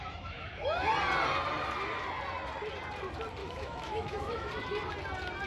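A group of children's voices shouting and cheering together, breaking out suddenly and loudly about half a second in, then easing into mixed chatter.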